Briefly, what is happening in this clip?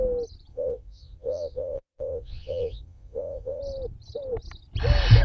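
Barn owls calling in the nest.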